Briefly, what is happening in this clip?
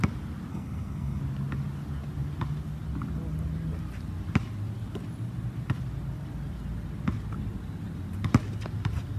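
Basketball bouncing on a hard outdoor court.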